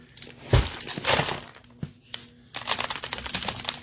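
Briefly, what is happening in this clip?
Crunching and crackling of a heap of dry dirt, lint, confetti and small plastic gems being worked, with gritty clicks.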